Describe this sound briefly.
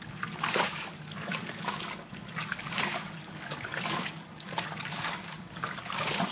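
Danby DWM17WDB portable top-load washer agitating a full load.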